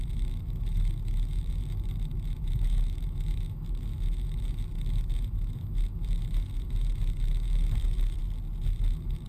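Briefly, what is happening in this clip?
Steady low rumble of a car driving, heard from inside the cabin: tyre and engine noise at an even speed.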